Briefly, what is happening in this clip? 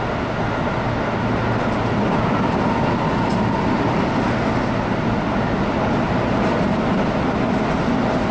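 Keihan electric train sounds in an underground station.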